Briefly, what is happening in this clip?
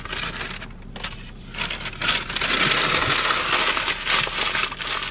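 Paper takeout bag rustling and crinkling, with plastic food containers and wrappers clattering, as fast food is unpacked into a plastic bowl.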